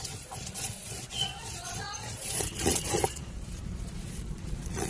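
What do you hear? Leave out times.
Stone roller working green chillies and coriander leaves on a flat grinding stone (shil-nora).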